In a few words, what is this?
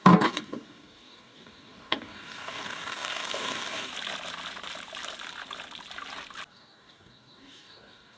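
rooster, pouring water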